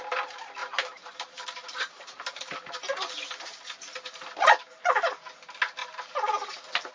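Small scratchy clicks and scrapes of electrical cable and a hand tool being worked at a metal wall back box, with a few louder knocks about four to five seconds in.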